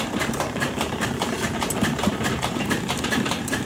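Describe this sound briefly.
Motor-driven AZAD oil expeller running as it presses mustard seed into oil: a steady machine hum with a rapid, regular clatter.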